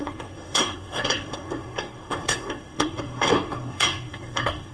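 Irregular metallic clicks and clinks of a combination wrench working a bolt as a wheel hub is fastened to a steering spindle, about fifteen sharp ticks at uneven intervals.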